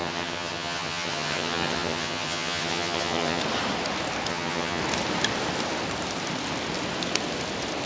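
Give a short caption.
Oil-brushed tuna pieces sizzling steadily on a wire grill over an open fire, with a few faint crackles.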